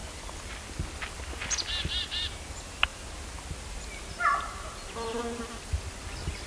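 A flying insect, a bee or fly, buzzing briefly past about four and a half seconds in. A songbird's quick run of repeated chirps comes about two seconds in.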